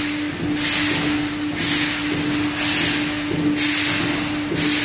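High-pressure hydrostatic test rig's pump unit running during a pressure hold near 10,000 PSI: a steady hum with a hiss that pulses about once a second.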